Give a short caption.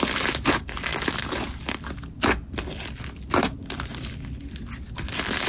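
Play-Doh glossy slime packed with bingsu beads being stretched, squeezed and pulled by hand, giving clusters of crunchy, clicky crackling and bubble pops.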